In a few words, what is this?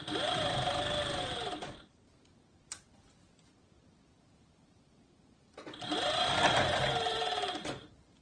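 serger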